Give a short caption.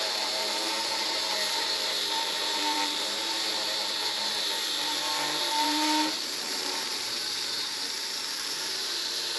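Electric angle grinder working steel.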